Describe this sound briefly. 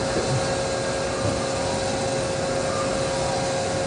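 Inside an Iyotetsu Moha 50 tram standing still at a stop: the car's onboard auxiliary equipment runs with a steady fan-like hum and a steady mid-pitched whine, with no traction-motor or wheel noise.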